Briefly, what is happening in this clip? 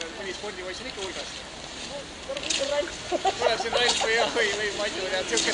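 Indistinct voices of people talking.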